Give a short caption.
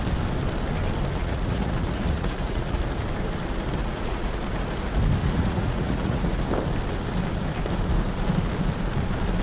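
Steady rain falling, an even dense hiss.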